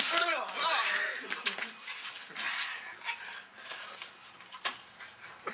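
A man groaning in pain from pepper spray in his eyes, a drawn-out voiced moan in the first second or so, then breathing hard and wheezing. A few sharp clicks come through, one near the end.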